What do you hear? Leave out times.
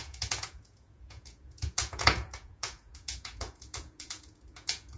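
Wood fire crackling inside a Harvia wood-burning stove.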